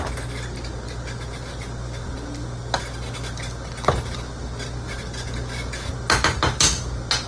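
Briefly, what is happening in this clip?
A ladle stirring soup in a steel stockpot, knocking and scraping against the pot at irregular moments.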